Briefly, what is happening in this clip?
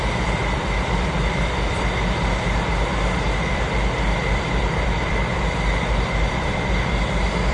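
Harbour tugboat's diesel engine running under load as it pushes against a cargo ship's hull.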